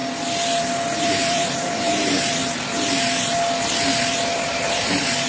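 Stick vacuum cleaner running as it is pushed back and forth over a tile floor and a rug. Its steady hum swells and eases about once a second, and it cuts off abruptly just before the end.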